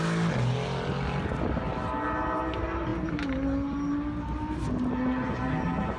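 Sports car engines on a track: a Mercedes-AMG GT's twin-turbo V8 accelerating past close by, its rising note breaking off in a gear change less than half a second in. Other engines run on behind it, dropping in pitch midway, and one starts rising again near the end.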